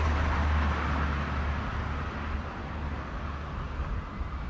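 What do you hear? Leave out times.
A car driving past close by on the street.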